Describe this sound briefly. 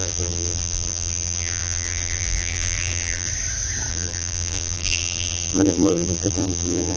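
Insects keep up a steady, high-pitched drone.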